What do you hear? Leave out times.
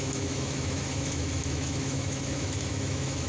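Wok of sliced onion and chili cooking over a gas burner: a steady low hum under an even hiss, with no separate knocks or stirring.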